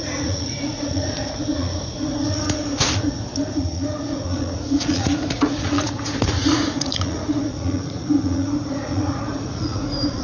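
Insects chirping: a very high chirp repeated about twice a second over a low steady hum, with a couple of faint clicks.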